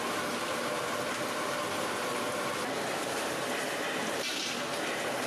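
Fish pieces deep-frying in a large iron kadai of hot oil, a steady sizzle and bubbling, with a short burst of sharper noise about four seconds in as the slotted skimmer scoops the fried pieces out.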